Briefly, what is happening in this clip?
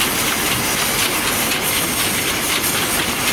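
Two narrow-gauge class 298 steam tank locomotives working a train at close range: a steady hiss of steam and exhaust over the clatter of wheels on the rails.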